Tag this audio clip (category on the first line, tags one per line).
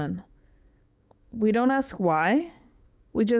Speech > Solo speech
dystopian
Script
curfew
rules